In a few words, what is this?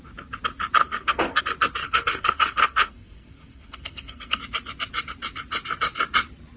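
slime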